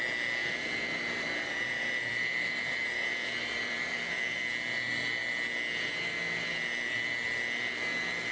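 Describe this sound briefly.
Handheld rotary polisher running steadily with a high motor whine, its pad working polish into a car's painted bonnet under firm two-handed pressure.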